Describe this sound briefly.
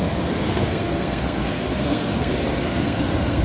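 Steady rush of river water churning over rapids.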